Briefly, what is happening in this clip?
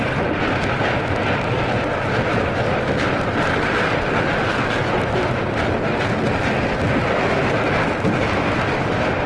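Steam locomotive running, a dense, continuous rumble and rush of exhaust and running gear with no separate beats to be picked out.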